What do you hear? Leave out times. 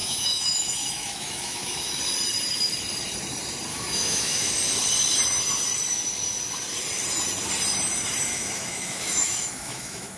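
Northern Class 150 Sprinter diesel multiple unit passing along the platform, its wheels squealing in a high-pitched whine over the rolling rail noise.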